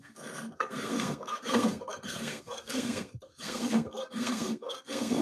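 Low-angle spokeshave cutting end-grain elm in a series of about five or six quick strokes, each a dry rasping scrape as the blade lifts a shaving.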